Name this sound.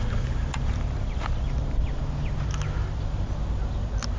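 wind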